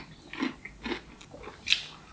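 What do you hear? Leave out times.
A person biting into a crispy KFC hot wing and chewing it, the breaded fried-chicken coating crunching.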